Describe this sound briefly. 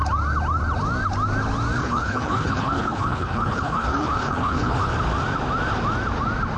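Police motorcycle siren in fast yelp mode.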